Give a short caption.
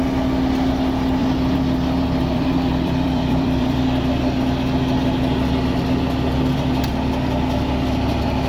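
Caterpillar compact track loader's diesel engine running.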